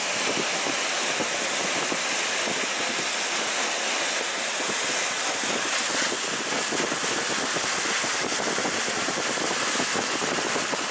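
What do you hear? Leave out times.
Heavy rain pelting a moving vehicle, a dense steady patter of drops mixed with hiss from the wet road.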